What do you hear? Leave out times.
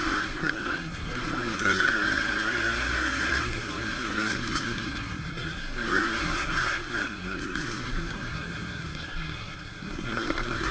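Quad ATV engine being ridden.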